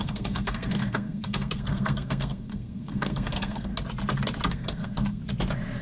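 Computer keyboard typing: faint, quick, irregular keystrokes with a short pause about halfway through.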